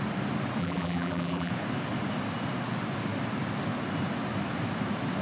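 Steady rushing outdoor ambience with faint high tones that come and go, and one sharp click near the end.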